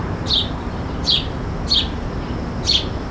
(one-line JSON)
{"title": "Nebraska City, NE, USA - Train", "date": "2013-05-15 14:00:00", "description": "Recorded with Zoom H2. Recordings from Nebraska City while in residence at the Kimmel Harding Nelson Center for the Arts in Nebraska City from May 13 – May 31 2013. Source material for electro-acoustic compositions and installation made during residency.", "latitude": "40.67", "longitude": "-95.85", "altitude": "312", "timezone": "America/Chicago"}